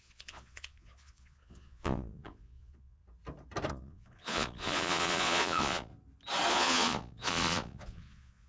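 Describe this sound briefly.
Cordless drill-driver running in short spells.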